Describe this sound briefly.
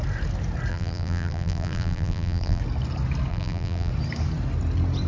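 Steady outdoor ambient noise with a strong low rumble and a few faint, short, high chirps scattered through it.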